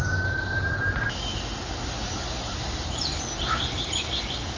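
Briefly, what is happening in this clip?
A siren wailing, each cycle rising quickly, holding.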